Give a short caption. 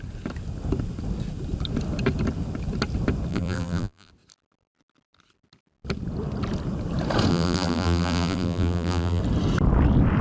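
Water lapping and sloshing close to a float tube, with scattered small clicks and knocks.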